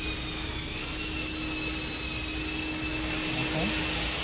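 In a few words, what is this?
hum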